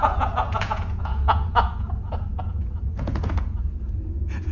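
A man laughing, in several short breathy laughs, over a low hum.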